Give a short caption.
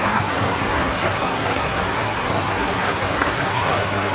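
Steady rushing outdoor background noise with scattered faint short ticks and a faint low hum beneath.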